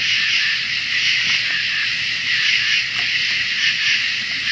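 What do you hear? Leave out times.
Steady chorus of night insects, a dense high shrilling that pulses rapidly and never lets up, with a few faint ticks now and then.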